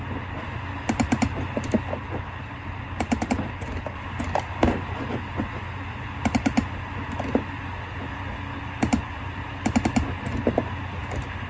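Computer keyboard keys tapped in short clusters of two to four quick clicks, a cluster every second or two.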